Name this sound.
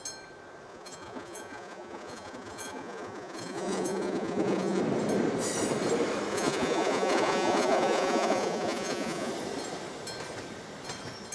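crossing bell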